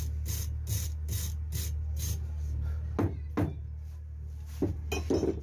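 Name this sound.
wire brush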